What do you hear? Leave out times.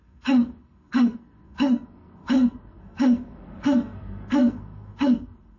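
Kapalabhati pranayama.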